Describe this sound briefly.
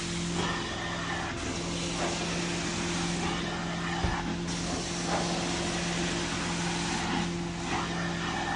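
Carpet-extraction stair tool on a vacuum hose being worked over carpeted stair treads.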